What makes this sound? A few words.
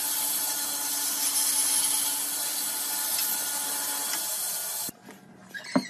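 power tools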